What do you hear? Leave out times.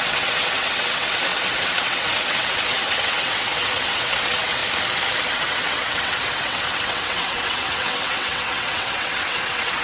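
Shrimp, okra and green onions sizzling steadily in a hot pan.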